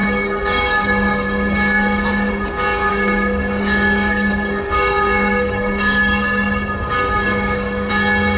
Aarau, Kirchplatz, Preperation for Party, Schweiz - Kirchplatz Festvorbereitung
Kirchplatz, the day before the Maienmzug in Aarau. Different bells, quite long, preperations, laughter.
Aarau, Switzerland, 30 June 2016